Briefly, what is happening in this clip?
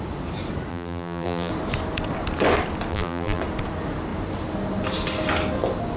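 Scattered sharp clicks, scrapes and paper rustles of a metal lever cookie scoop and parchment paper as chocolate chip cookie dough is portioned and handled.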